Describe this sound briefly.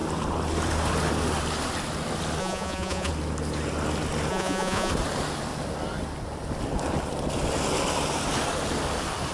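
Small waves washing up and draining back on a sandy, shelly beach in slow surges, with wind buffeting the microphone.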